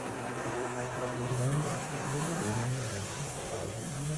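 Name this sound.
jeep engine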